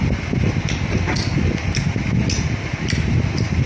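A person chewing a mouthful of food, with sharp wet mouth clicks and smacks at irregular intervals, about one every half second to a second.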